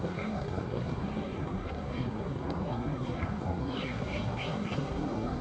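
Small birds chirping: scattered short high calls, with a quick run of notes about four seconds in, over a steady low outdoor rumble.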